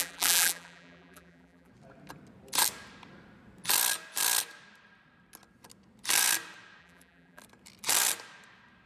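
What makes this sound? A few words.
impact driver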